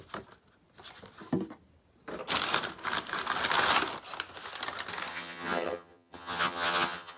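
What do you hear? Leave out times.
Crumpled brown kraft packing paper crinkling and rustling as hands pull it out of a cardboard box, in several spells with two short quiet pauses.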